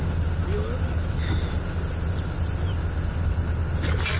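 Steady low background rumble, then near the end a sudden loud splashing of water at the side of the boat as an alligator is pulled up against it.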